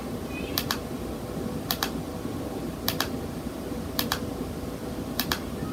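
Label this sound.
remote control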